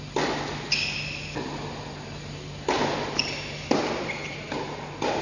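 Tennis rally in doubles play: about six sharp hits of the ball off racquets and the court, spaced irregularly about a second apart, each with a short echo, over a steady low hum.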